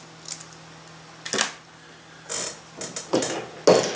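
Light clicks and rustles of hookup wire and a plastic multi-pin connector being handled and set down on a plywood work board, with a few louder rustling knocks near the end.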